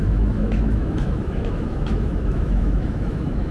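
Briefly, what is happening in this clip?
Busy city street ambience: a steady rumble of traffic with indistinct voices of passers-by.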